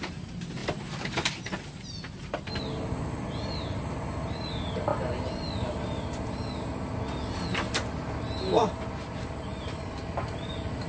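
A few sharp clicks and knocks, then a steady motor drone. Over the drone a bird repeats a short, high, arched chirp about once a second.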